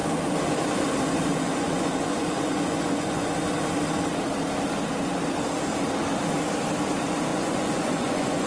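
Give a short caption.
Tracked skid steer loader's engine running steadily, its pitch dipping a little and rising again several times as engine speed shifts.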